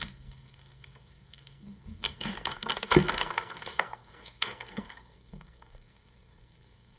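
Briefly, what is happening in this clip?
A tape tab peeled and a thin plastic wrapper pulled off a toy capsule.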